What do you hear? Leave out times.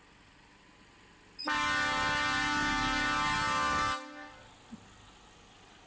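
Truck air horn.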